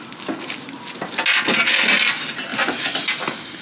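A short burst of light clinking and rattling about one and a half seconds in, followed by a few softer clicks: small objects being handled.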